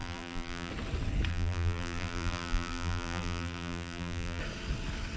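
Wind rushing over a chin-mounted action camera and a mountain bike's knobby tyres rolling on a dry dirt trail during a fast descent: a steady, noisy rumble.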